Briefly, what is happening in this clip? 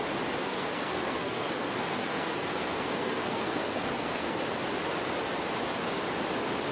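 Whitewater rapids rushing: a loud, steady, even wash of water noise.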